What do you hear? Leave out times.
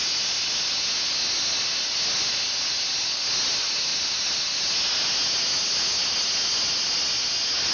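Hand-held sandblasting gun blasting grit against a metal car window frame: a loud, steady hiss of compressed air and abrasive without a break.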